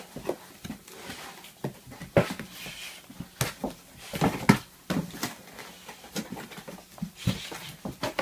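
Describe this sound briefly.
A Rottweiler tearing and chewing a corrugated cardboard box.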